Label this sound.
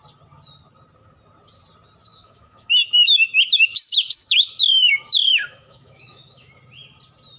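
magpie-robin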